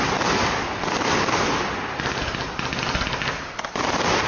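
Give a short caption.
A 100-shot, 1.2-inch fireworks cake firing shot after shot: a dense, continuous run of launch reports and bursts with crackling from its crackling chrysanthemum mine effects, easing briefly a few times before picking up again.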